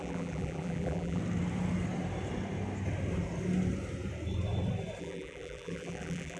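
Samsung washing machine running with a steady low hum from its motor and drum, fading away about four and a half seconds in.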